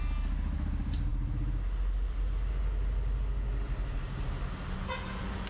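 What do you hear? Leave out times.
Steady rumble of road traffic with vehicle horns honking.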